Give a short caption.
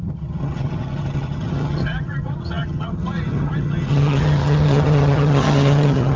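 Two drag racing cars making a side-by-side run down the drag strip.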